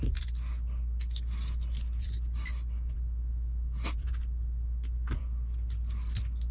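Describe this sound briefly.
Hard plastic RC truck suspension parts being handled and fitted by hand: scattered light scrapes and rubbing with a few sharp clicks, over a steady low hum.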